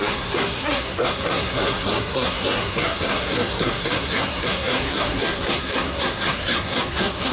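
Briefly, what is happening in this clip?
LNER A4 Pacific No. 4464 Bittern's three-cylinder steam exhaust, with loud, regular chuffs over a steam hiss as the locomotive accelerates away with its train.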